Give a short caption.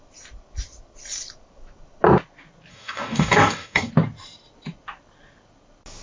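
Steel parts of a monkey wrench clicking and knocking together as the two jaw pieces are slid onto and off their guide pins.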